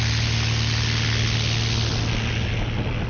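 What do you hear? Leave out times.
1959 Cessna 172's Continental O-300 six-cylinder engine and propeller running steadily.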